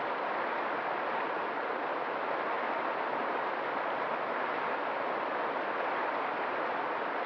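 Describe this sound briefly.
Mountain stream running over rocks: a steady, even rush of water.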